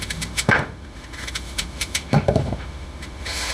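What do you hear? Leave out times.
After a moment of dead silence, a glass food container with a snap-lock lid and a wooden bowl are handled on a kitchen counter.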